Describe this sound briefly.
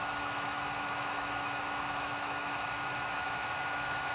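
Heat gun running steadily while shrinking a heat-shrink butt connector on a wire: a rush of air with a steady whine.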